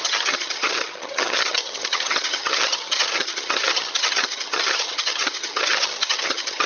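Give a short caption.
1927 Smyth book-sewing machine running.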